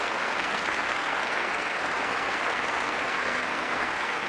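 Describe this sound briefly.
Audience of a full theatre applauding steadily, a dense unbroken clapping.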